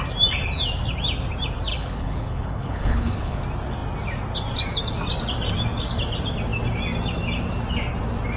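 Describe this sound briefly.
Small songbirds chirping and calling in many short notes.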